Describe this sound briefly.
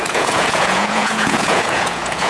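Small-arms blank fire crackling in a dense battle exchange, many shots overlapping throughout with no break.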